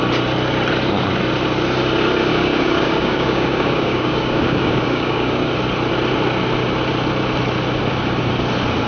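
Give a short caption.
Honda ADV 160 scooter's single-cylinder engine running steadily while riding, with a constant low hum under road noise.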